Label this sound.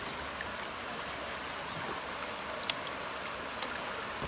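stream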